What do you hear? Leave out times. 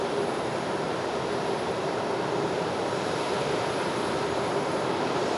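Boeing 737-500's CFM56-3 turbofan engines running at taxi power as the airliner rolls past: a steady jet roar with a low hum and a thin high whistle.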